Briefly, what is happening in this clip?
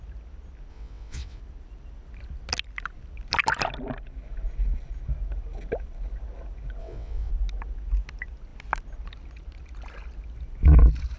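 Water sloshing against a boat's hull over a low steady rumble, with scattered knocks and splashes.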